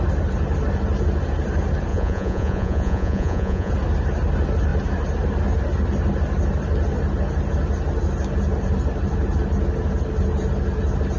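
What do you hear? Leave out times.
Vehicle engine idling steadily, a low, even hum heard from inside the cabin of an off-road vehicle.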